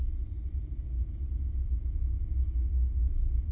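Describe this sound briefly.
Car driving on a wet road, heard from inside the car: a steady low rumble of engine and road noise.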